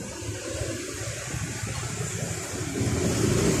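A motorcycle running at low speed under a steady rushing noise, which grows louder about three seconds in.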